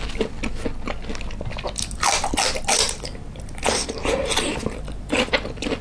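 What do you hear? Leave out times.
Close-miked chewing of soy-marinated raw tiger prawn dipped in egg yolk and dipping sauce.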